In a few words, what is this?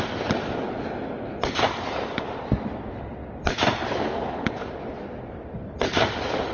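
fireworks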